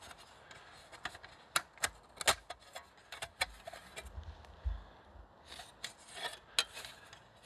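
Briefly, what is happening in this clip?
Light metal clicks, taps and scrapes of a folding black metal panel with wire legs being handled and fitted together.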